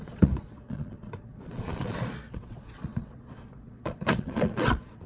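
Small white cardboard mailer box handled and opened by hand: a knock about half a second in, then rubbing and sliding of fingers and cardboard, and a few sharp cardboard snaps near the end as the tuck flap is pulled open.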